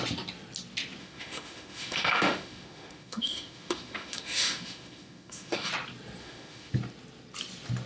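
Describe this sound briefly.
Irregular taps, slaps and rustles of hands striking and brushing each other and the chest of a cotton hoodie while signing in sign language, some of the taps sharp and loud.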